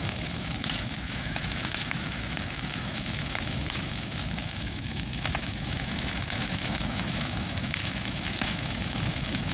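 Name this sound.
fire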